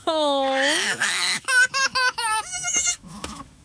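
A young child laughing in a run of short, high giggles, with a baby goat bleating in quavering calls in between.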